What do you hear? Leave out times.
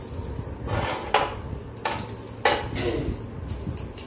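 Steel kitchen utensils clinking and knocking: a knife against a steel bowl as onions are cut, and burger buns handled on a flat griddle. The clicks are scattered.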